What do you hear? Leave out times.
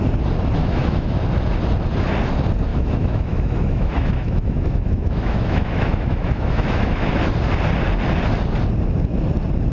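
Wind buffeting the microphone of a camera riding on a fast-moving recumbent bicycle: a steady, loud rumble, heaviest in the low end.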